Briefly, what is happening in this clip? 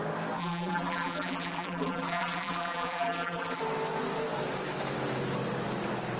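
A pack of late model stock cars racing, their V8 engines running hard.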